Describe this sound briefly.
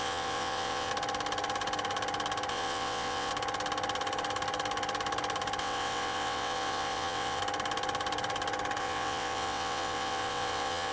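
Steady electrical or machine hum made of several fixed tones over a constant hiss, with no change and no distinct events. It is noise from the film transfer, not sound from the filmed scene.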